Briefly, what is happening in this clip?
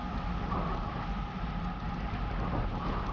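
Wind rushing over the microphone of a camera riding on a moving bicycle, with a steady low rumble and a faint steady whine underneath.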